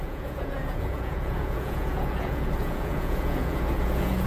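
Tour boat's engine running steadily under way, a low drone with a rushing wash, growing gently louder.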